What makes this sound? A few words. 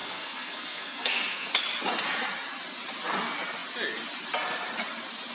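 metal parts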